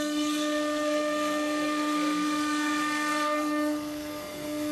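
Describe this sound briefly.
Two spindles of a twin-head CNC router running together with a steady high-pitched whine while routing a wooden board.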